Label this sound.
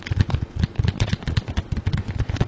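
tapping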